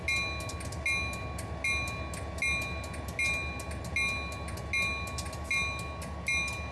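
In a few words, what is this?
crossing bell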